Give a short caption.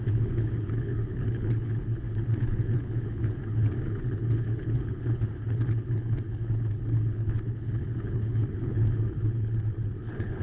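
Wind rush on a handlebar-mounted camera's microphone and tyre noise from a drop-bar bicycle descending a forest road at speed, with a steady low drone and frequent short clicks and rattles over bumps.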